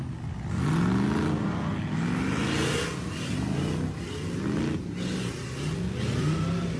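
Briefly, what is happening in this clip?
Several modified off-road 4x4 trucks revving hard as they drive through deep mud. Their engine notes rise and fall over and over and overlap one another.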